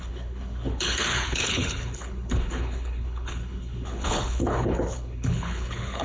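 A sheet of drawing paper rustling and sliding across a tabletop in a few short shoves, with a sharp click about two and a half seconds in, like a pencil being laid down on the table.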